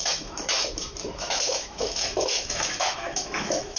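Two dogs playing on a laminate floor: claws clicking and scrabbling in quick, irregular light ticks, with a few faint dog noises among them.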